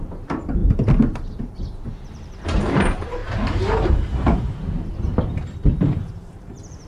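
Work van's sliding side door unlatched with a clunk and rolled open along its track, followed by a longer spell of rattling and clattering and a sharp knock later on.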